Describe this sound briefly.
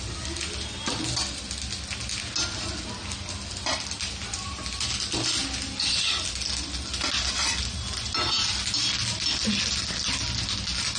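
Steel spatula scraping and clicking on a hot black griddle (tawa) as shallow-fried potato fodi are lifted off and set on a steel plate, over a faint sizzle of oil.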